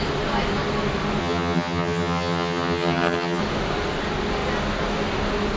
paris, rer station, noisy le grand mont d èst
in a subway station, waiting for train, the constant moor sound of a waiting train, train arrives
international cityscapes - social ambiences and topographic field recordings